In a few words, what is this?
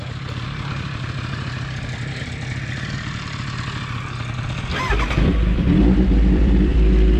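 motorcycle engine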